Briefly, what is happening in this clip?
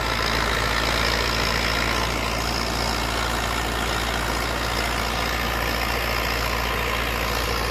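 IMT 577 DV tractor's diesel engine running steadily under load as it pulls a three-shank subsoiler through the soil.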